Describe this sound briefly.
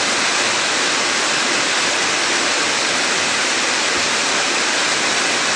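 Waterfall pouring down a rock ledge into a pool: a steady, even sound of falling water.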